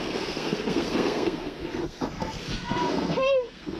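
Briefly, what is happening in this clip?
Snowboard scraping and carving over snow during a downhill run, with wind buffeting the microphone, the loudness rising and falling with each turn.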